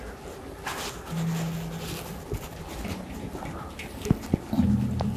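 Steel handpans being handled as they are swapped on their stands: faint contact sounds, a brief low ring from a shell about one and a half seconds in, and a couple of light clicks near the end.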